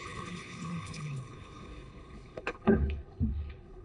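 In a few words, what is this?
pouring liquid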